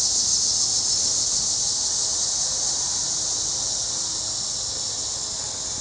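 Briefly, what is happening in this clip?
Chorus of insects.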